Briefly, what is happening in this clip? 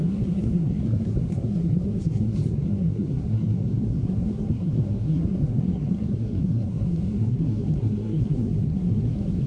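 Steady low roar of a jet airliner's engines and rushing air, heard from inside the passenger cabin during the climb after takeoff.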